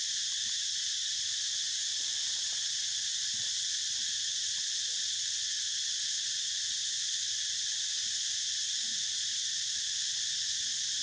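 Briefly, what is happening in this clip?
Steady, unbroken high-pitched chorus of insects, holding the same level throughout.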